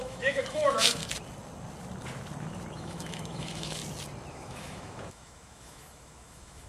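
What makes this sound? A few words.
voice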